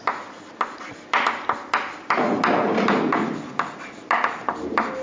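Chalk tapping and scraping on a blackboard: a string of irregular sharp taps, with a short stretch of scratching about halfway through.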